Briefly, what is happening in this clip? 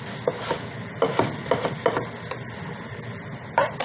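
Chef's knife cutting summer squash into fine dice on a wooden cutting board.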